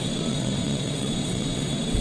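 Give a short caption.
Foreo UFO 2 facial device running its T-Sonic pulsation and cooling mode: a steady low buzzing hum.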